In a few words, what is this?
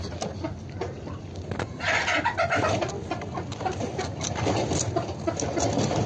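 animal call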